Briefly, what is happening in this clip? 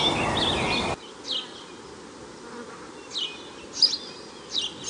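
Blue tits calling: quick high chirps and thin calls.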